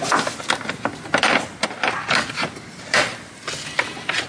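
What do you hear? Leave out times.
Irregular plastic clatter, knocks and clicks from a 2018 Toyota Tacoma's engine air filter being seated in its plastic airbox, the lid pressed down and its metal spring clips latched by hand.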